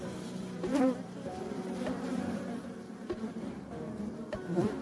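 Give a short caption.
Honeybees buzzing steadily on an open hive, a low even hum.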